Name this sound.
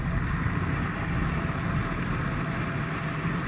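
wind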